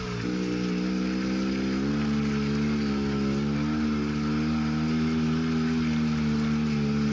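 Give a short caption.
Arctic Cat Wildcat side-by-side's engine running under way, heard from inside the open cab over a steady hiss.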